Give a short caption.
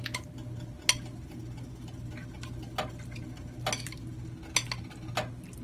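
Metal spoon clicking and scraping against a ceramic bowl as raw ground pork is scooped out, a handful of sharp, irregularly spaced clinks over a steady low hum.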